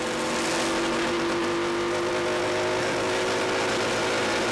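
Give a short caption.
A pack of small motorcycles riding together, their engines running hard in a loud, steady din.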